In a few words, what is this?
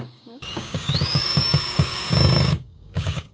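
power drill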